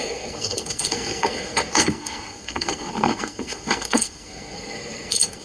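Light metallic clicks and clinks of a multi-pin cable plug being lined up and pushed into the front socket of a desoldering station, with sharper clicks about two and four seconds in and a brief scratchy sound near the end.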